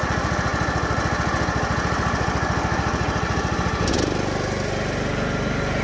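John Deere Z225 zero-turn mower's 17.5 horsepower Briggs & Stratton engine throttled down to idle, blades disengaged. There is a short click about three and a half seconds in, and after it the engine's low pulsing evens out into a steadier hum.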